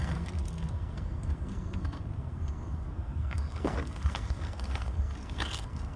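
Footsteps crunching on loose gravel and dirt, a handful of irregular steps mostly in the second half, over a steady low rumble.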